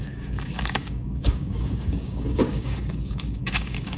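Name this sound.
foil wrapper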